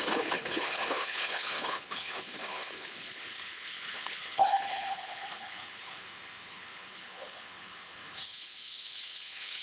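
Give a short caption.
Polish 'Slask' class 0-8-0T steam tank engine hissing steadily as it runs round its train.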